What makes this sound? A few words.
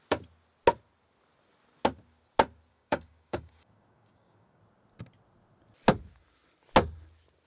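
wood striking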